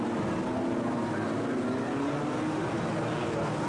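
Renault Twingo Twin'Cup race cars running at speed on a wet track, several engine notes overlapping, easing down in pitch early on and then holding steady, over a hiss of tyres on water.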